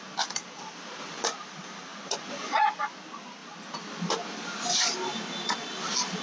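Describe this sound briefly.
Heavy cleaver chopping and shaving the husk of a green king coconut: about ten sharp chops at uneven intervals.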